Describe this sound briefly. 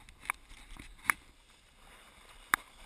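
Edges sliding and scraping over packed snow in repeated swells as the rider turns down the slope.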